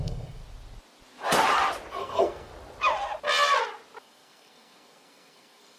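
Elephant trumpeting in harsh, loud blasts: one about one and a half seconds in, then a pair around three seconds in. A low rumbling sound fades away in the first second.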